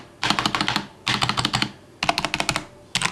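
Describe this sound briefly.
Mountain Everest Max mechanical keyboard with Cherry MX Red linear switches being typed on in fast runs.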